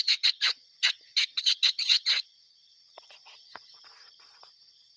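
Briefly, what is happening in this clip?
Crickets chirping steadily.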